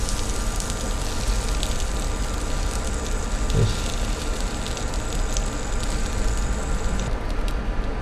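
Oil-soaked slices of bread frying in a hot, dry frying pan: steady sizzling with scattered crackles, the high hiss thinning out near the end.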